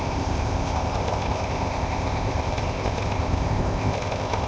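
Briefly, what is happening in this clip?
Diesel train running steadily: a continuous engine drone over a heavy low rumble.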